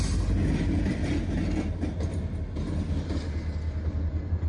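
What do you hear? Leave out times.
Two CSX diesel-electric locomotives running light, their diesel engines rumbling steadily, with wheels clicking over rail joints.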